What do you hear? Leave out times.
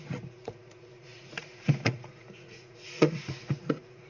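Small clicks and taps of multimeter test-lead clips and a plastic wire connector being handled and clipped together, irregular and scattered, over a steady low hum.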